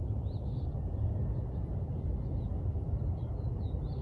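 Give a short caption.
Outdoor ambience: a steady low rumble with faint, scattered high chirps.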